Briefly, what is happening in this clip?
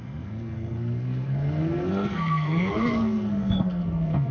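Drift car's engine revving up and down over and over as it slides sideways through the corners, with tyres squealing.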